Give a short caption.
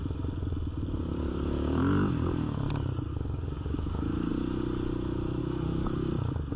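Yamaha Raptor sport ATV's single-cylinder four-stroke engine running under way, its revs rising and falling with the throttle, over a rough rattling noise.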